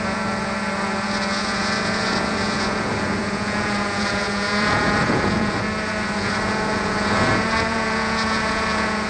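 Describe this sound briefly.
Small multirotor drone's electric motors and propellers running steadily in a hover, a loud whine whose pitch keeps drifting up and down slightly as the motors adjust speed.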